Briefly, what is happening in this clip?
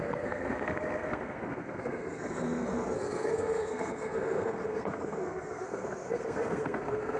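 Go-kart running flat out round a tight track, its pitch climbing as it accelerates and dropping as it slows for the corners, over and over, with other karts running nearby.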